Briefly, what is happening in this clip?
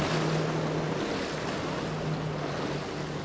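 Motorboat engines running at speed, including a single Yamaha 70 outboard on a Robalo center console, over the rush of hull spray and wind on the microphone.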